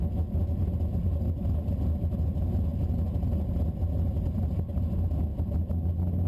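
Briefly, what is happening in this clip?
Blueprint Engines 540 cubic-inch big-block Chevy V8 idling loudly, heard from beneath the truck close to the exhaust.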